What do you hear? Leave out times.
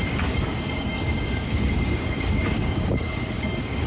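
Container freight train's wagons rolling past at close range: a steady rumble of wheels on the rails, with occasional sharp clicks as wheels pass rail joints.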